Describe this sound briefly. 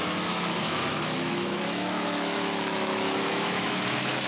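Engines of several old street cars racing around a paved oval, running hard, with their pitch rising and falling as they accelerate, lift and pass.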